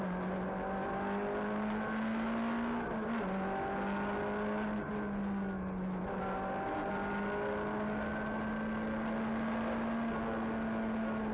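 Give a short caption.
Talbot Samba Group B rally car heard from inside the cockpit at racing speed. Its four-cylinder engine revs up again and again through the gears, the pitch climbing and falling back at each shift over a steady drone.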